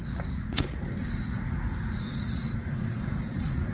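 A pocket Bic lighter struck once, a single sharp click about a second in, lighting a fire-starter cube. Faint short high-pitched chirps sound throughout.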